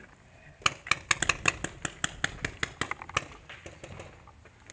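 Rapid paintball fire: a string of sharp pops, several a second, starting about a second in and stopping a little past three seconds.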